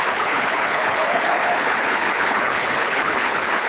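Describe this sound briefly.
Theatre audience applauding, breaking out all at once and holding steady.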